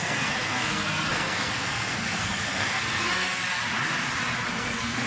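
Several minimoto pocket bikes' small two-stroke engines running as the bikes lap a tight track, a steady high-pitched drone.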